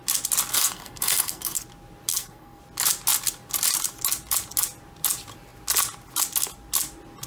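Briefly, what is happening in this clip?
Xiaomi Giiker i3 smart cube turned fast in a speedsolve.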